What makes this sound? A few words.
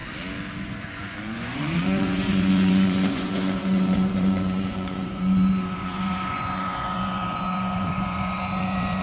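model airplane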